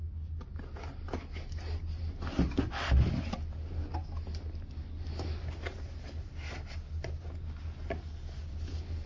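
A package being unwrapped and handled by hand: scattered rustles and small clicks, with a louder knock about two and a half seconds in, over a steady low hum.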